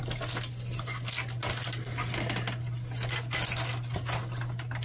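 Scattered light clicks and taps of the plastic inner parts of a Canon PIXMA TS5120 printer being handled while a retaining clip is sought, over a steady low hum.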